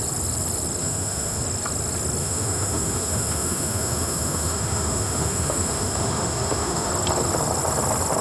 Scenic, Strong City, KS, USA - insect chorus 2 tallgrass prairie preserve
22 September 2018